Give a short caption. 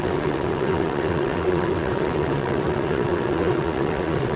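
Interior of a natural-gas New Flyer C40LF transit bus on the move.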